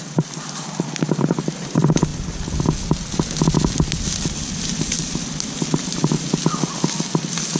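Wood campfire crackling, with irregular sharp pops and clicks, some in quick clusters, and a few low thumps among them.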